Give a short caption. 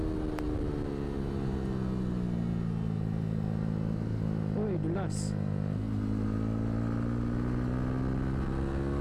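Yamaha R15's 155 cc single-cylinder engine heard from on board while riding.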